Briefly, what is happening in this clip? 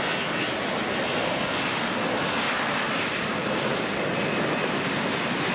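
Jet airliner's engines spooling up.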